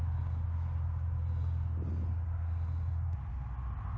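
Steady low outdoor rumble with a soft airy puff about two seconds in from a bee smoker's bellows; the rumble shifts shortly before the end.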